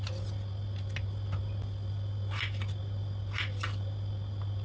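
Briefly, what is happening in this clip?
A kitchen knife cutting peeled raw potatoes on a wooden cutting board.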